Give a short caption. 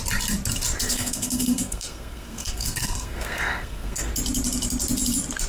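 Computer keyboard keys clicking as a word is typed.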